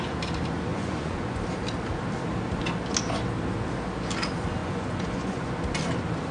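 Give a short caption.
Scattered light clicks and ticks of small wire connectors and wiring being fed through a chrome motorcycle handlebar.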